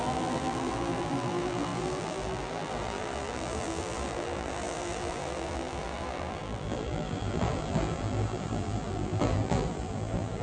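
Kintetsu electric train pulling out of an underground station: its motor whine rises in pitch and fades into steady running rumble. Later, train wheels clack over rail joints in pairs about every two seconds.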